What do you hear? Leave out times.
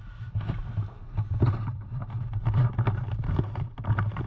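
Low rumble of wind and handling noise on a body-worn camera, with scattered clicks and knocks from the wearer's gear as he shifts position.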